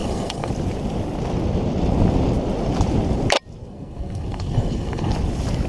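Wind rushing over a helmet camera's microphone, mixed with the rumble of a mountain bike riding down a dirt trail. A sharp knock comes a little before three and a half seconds in, after which the rumble drops for a moment and then builds again.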